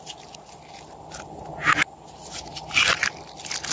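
Slime squeezed and kneaded in the hands, giving sharp crackling pops and clicks that grow more frequent after about two seconds.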